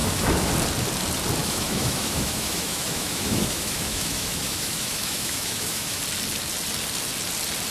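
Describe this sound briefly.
Steady rain with thunder.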